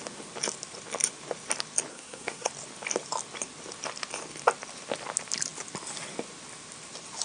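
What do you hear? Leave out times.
Biting and chewing a moist chocolate scone close to the microphone: a steady run of small sharp crackles and clicks, with a few louder ones now and then.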